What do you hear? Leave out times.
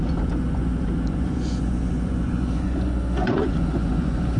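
Cat 434E backhoe loader's diesel engine running steadily as its front loader bucket works a pile of paving stones, with scattered clatters and knocks of stone against stone and steel.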